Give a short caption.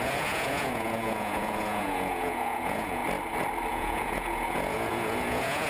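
Yamaha YFZ450R quad's single-cylinder four-stroke engine heard up close from the machine itself, revving up and falling off again and again as it accelerates, shifts and slows through the corners of a dirt track.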